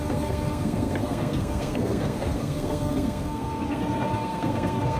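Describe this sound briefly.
Chain conveyor carrying wet sawdust, running steadily with a mechanical clatter of chain and flights.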